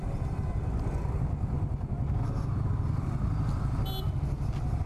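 Yamaha R15 V3's 155 cc single-cylinder engine running at low speed in town traffic, under steady wind rumble. A short horn toot comes about three and a half seconds in.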